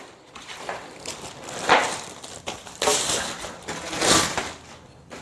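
Packing wrap being stripped off metal bed-frame parts and crushed, crackling in several uneven swells, the loudest about one and a half, two and a half and four seconds in.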